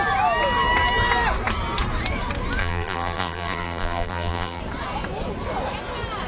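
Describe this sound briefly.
Distant shouting from soccer players and spectators across an open field.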